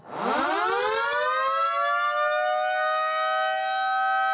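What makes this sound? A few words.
air raid siren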